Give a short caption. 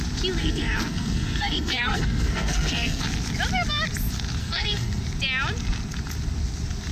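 Wind rumbling on the microphone.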